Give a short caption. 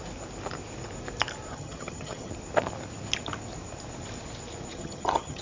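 A person eating puri and kadhi by hand: faint chewing and mouth sounds with a few scattered clicks and smacks, over a faint steady high-pitched whine.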